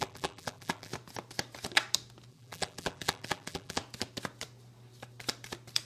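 A tarot deck being shuffled by hand: a quick, irregular run of light card clicks that pauses about four and a half seconds in, then a few more near the end.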